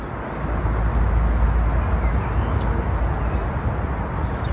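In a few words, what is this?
wind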